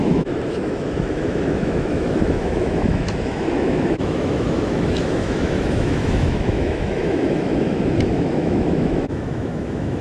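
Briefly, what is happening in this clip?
Ocean surf breaking and washing up a sandy beach in a steady, even rush, with some wind on the microphone.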